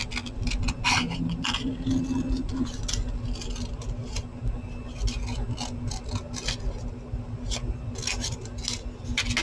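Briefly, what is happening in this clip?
Small craft scissors snipping through brown paper in short, irregular cuts, as a doodled shape is cut out around its outline.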